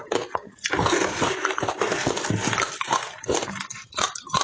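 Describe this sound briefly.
Close-up crunching and chewing of mouthfuls of shaved ice, dense and irregular, with a spoon scraping frosty ice in a plastic tray; the crunching breaks off briefly a few times.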